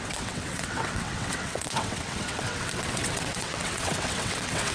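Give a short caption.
Wood campfire crackling, with frequent sharp pops, while birds call now and then in the background.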